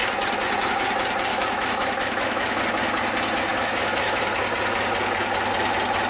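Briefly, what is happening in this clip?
Lister CS 6/1 slow-speed single-cylinder diesel running steadily with an even beat, driving a generator that is making power.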